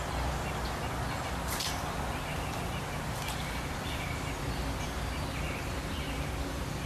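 Outdoor ambience: a steady low rumble with faint bird chirps, and two sharp clicks about a second and a half apart, nearly two seconds in.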